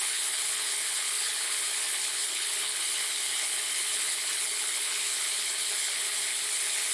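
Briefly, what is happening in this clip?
Belt grinder running steadily while a steel push-dagger blade, held in a bevel jig, is ground against the moving abrasive belt. It is an even, unbroken hiss with a steady hum beneath.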